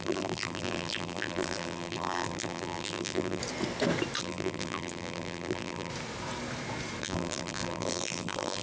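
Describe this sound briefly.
Close-miked chewing and biting of fried fishballs and other fried street food, with many short, sharp clicks scattered throughout. A faint steady hum sits underneath.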